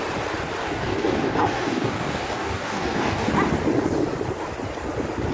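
Sea surf washing and foaming up a sandy beach, with wind buffeting the microphone. A couple of short high cries cut through, the loudest about one and a half seconds in.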